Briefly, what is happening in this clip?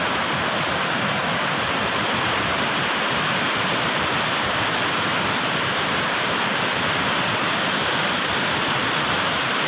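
Floodwater rushing through the open gates of a dam spillway and churning in the river below.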